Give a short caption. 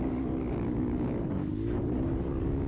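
KTM 500 EXC single-cylinder four-stroke dirt bike engine at race pace, revving up and dropping back again and again as the rider works through the gears.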